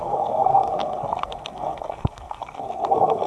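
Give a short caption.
A snorkeler's breathing through the snorkel, picked up by a camera mounted on the snorkel.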